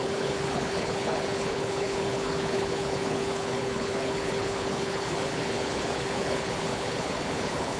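Steady drone of distillery plant machinery, an even rushing noise with a constant hum held on one pitch.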